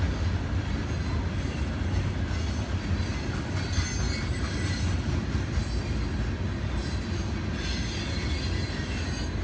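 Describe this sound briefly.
Loaded hopper cars of a 106-car freight rock train rolling past: a steady, loud rumble of steel wheels on rail, with brief high wheel squeals now and then.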